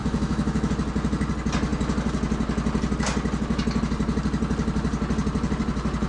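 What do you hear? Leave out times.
Sears Suburban 12 garden tractor engine being cranked over in a few short starter bursts.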